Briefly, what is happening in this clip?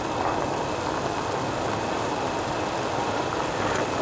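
Pot of beef rice-noodle soup broth at a rolling boil, bubbling steadily, with scattered light clicks.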